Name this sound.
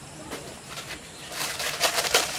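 plastic wrapping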